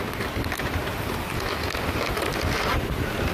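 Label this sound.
trampoline net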